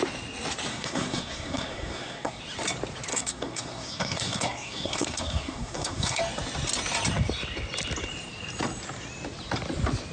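Footsteps and climbing onto a roof: irregular sharp knocks and clicks, no steady rhythm.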